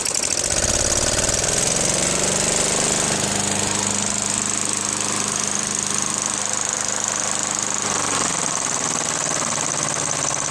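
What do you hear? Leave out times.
Old Montgomery Ward push mower's small single-cylinder engine running on a small aftermarket Briggs & Stratton muffler. Its speed wavers, sagging and picking back up several times.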